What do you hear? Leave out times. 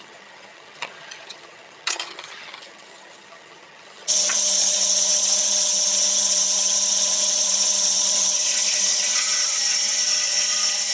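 Table saw running and cutting through a plywood sheet: a steady motor hum with a loud, high hiss from the blade in the wood.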